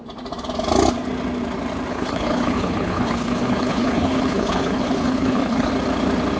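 Patria 6x6 armoured vehicle's five-cylinder Scania diesel engine starting up, catching with a brief rev about half a second in, then running steadily.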